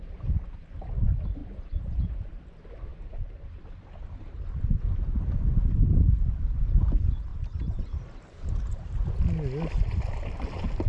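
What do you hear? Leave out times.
Wind buffeting the microphone on an open fishing boat, a gusting low rumble that is strongest in the latter part, with water lapping at the hull. A few sharp clicks from the rod and reel come as a lure is cast and reeled in.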